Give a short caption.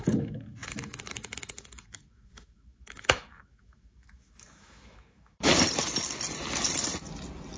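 Handling noises from a spiral sketchbook being picked up and turned over on a table: a few sharp knocks and light clinks with rustling.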